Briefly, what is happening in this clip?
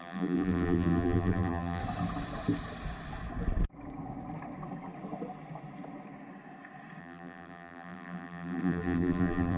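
Scuba diver breathing through a regulator, heard underwater.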